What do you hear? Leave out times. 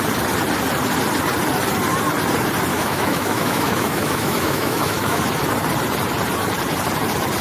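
Steady rushing noise of floodwater and heavy rain, with a LiuGong wheel loader's diesel engine running as it drives through the flood.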